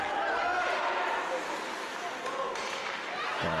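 Ice hockey rink ambience during play: a steady hiss of skates and sticks on the ice, with faint voices in the arena.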